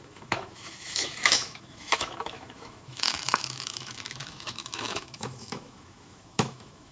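Stickers being peeled off a backing sheet and pressed onto a small plastic toy machine: crinkling and soft tearing of the sheet, with scattered light clicks and taps on the plastic and one sharper click near the end.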